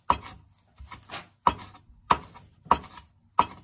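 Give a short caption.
Chinese cleaver chopping green onions on a cutting board.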